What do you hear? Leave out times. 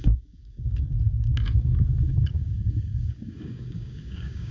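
Underwater sound of a camera moving through shallow reef water.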